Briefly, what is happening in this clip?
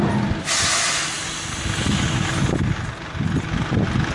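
Dump truck's diesel engine running while its tipper body is raised to dump fill.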